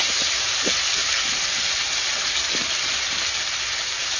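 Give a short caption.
Chili powder and minced garlic sizzling in hot canola oil in a frying pan, an early stage of making chili oil. It is a steady hiss with a few small pops.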